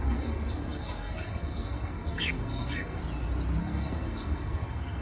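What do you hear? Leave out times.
Budgerigar giving short, scattered high chirps over a low steady hum.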